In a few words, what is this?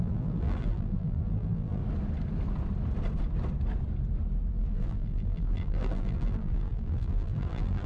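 car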